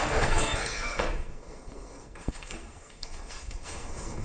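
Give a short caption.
Recoil starter rope pulled on a John Deere JA65 mower's 6 hp engine, turning it over without firing.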